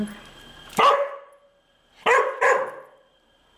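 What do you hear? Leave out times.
A dog barking.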